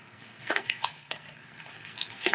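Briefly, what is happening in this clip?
Handling noise from wiring being worked by gloved hands: a scatter of short crinkles and clicks from wires, plastic connectors and rubber rubbing together.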